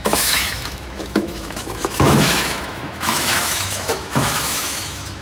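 Push broom sweeping broken concrete block rubble and dust across a concrete floor in repeated scraping strokes, with pieces of block clattering. A sharp knock comes about two seconds in.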